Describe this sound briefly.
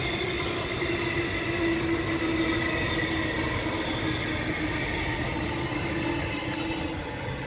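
Electric suburban train passing along the track: a steady whine over the noise of wheels on rail, slowly falling in pitch.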